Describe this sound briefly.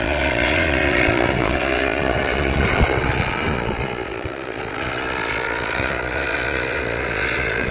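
Paramotor engine and propeller droning overhead.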